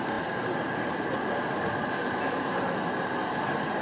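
Model trains running on layout track: a steady rolling noise of wheels on rails and small electric motors.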